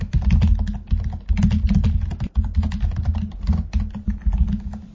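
Typing on a computer keyboard: a quick, almost unbroken run of keystrokes, a dull low thump under the clicks, with a brief pause about halfway through.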